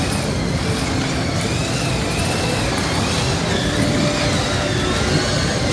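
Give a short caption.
Model race cars' small motors whining as they lap the track, the pitch rising and falling, over a steady background din.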